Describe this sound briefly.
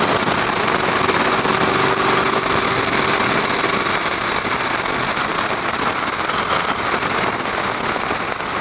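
Steady rush of wind over the microphone of a camera riding along on a motorcycle at road speed, with the bike's running noise blended into it.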